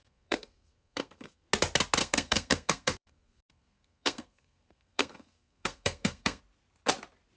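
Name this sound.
tapping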